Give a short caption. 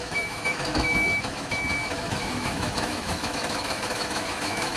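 BharatBenz 2823C tipper truck's reversing alarm beeping at an even pace over the steady running of its diesel engine.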